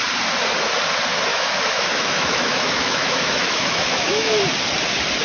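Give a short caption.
Steady rush of water cascading down the Bua Thong waterfall's limestone rock.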